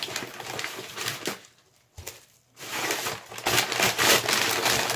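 Brown kraft-paper packaging crinkling and rustling as a parcel is opened by hand, in two spells of dense crackling with a short quiet pause and a small knock between them; the second spell is louder.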